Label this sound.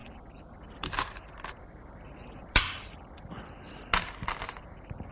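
Go stones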